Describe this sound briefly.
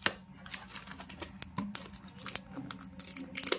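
A cardboard and brown-paper parcel being cut and torn open by hand: irregular ripping and crinkling of the wrapping, with scattered sharp snaps.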